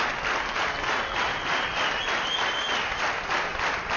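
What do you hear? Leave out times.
Theatre audience applauding.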